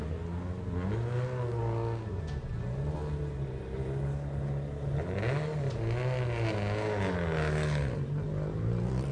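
Subaru rally car's turbocharged flat-four engine idling and being revved, rising and falling in pitch several times, with a hiss around the middle revs. Near the end it settles back to a steady idle note as the car moves off.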